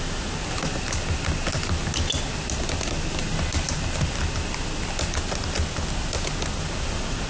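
Typing on a computer keyboard: a run of irregular keystroke clicks, a few each second, with no pauses longer than a moment.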